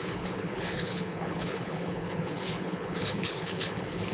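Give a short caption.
A metal spoon scraping out the inside of a halved raw potato: soft, irregular scrapes.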